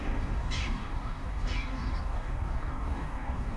Cologne, Botanischer Garten/Flora, Deutschland - Parrot chat
A flock of free living, green parrots gets together on a tree in the botanical garden having a vivid chat. In the background construction works and traffic noise.